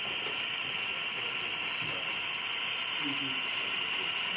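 Model train rolling past, a locomotive and one tank car, giving a steady hissing whir of the motor and the wheels on the track.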